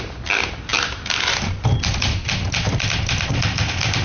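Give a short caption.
Manual typewriter being typed on.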